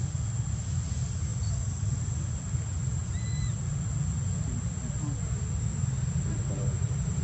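A steady, high-pitched insect drone, with a low rumble underneath and one short chirp about halfway through.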